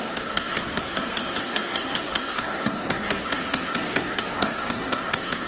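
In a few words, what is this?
hammer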